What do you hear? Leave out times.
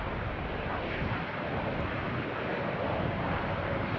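Airbus A400M's four Europrop TP400 turboprop engines running at taxi power.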